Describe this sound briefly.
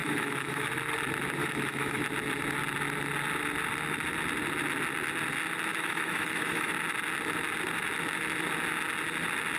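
DJI Flame Wheel quadcopter's brushless motors and propellers buzzing, heard from the camera on board over a rushing hiss of air. The pitch of the buzz dips and rises several times as the throttle changes.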